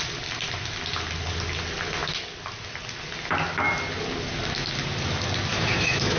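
Freshly added chopped onions sizzling in hot oil and cumin in a kadai: a steady frying hiss, briefly dipping about two and a half seconds in, with a few light clicks about three and a half seconds in.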